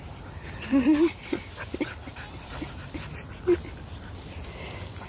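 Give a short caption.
A golden retriever and a white puppy play-wrestling.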